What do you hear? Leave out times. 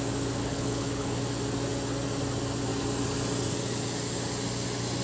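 Fire truck engine running steadily: a constant low drone that holds the same pitch throughout.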